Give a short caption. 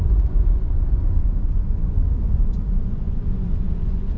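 Steady low rumble of a car's road and engine noise heard from inside the cabin while driving on a highway.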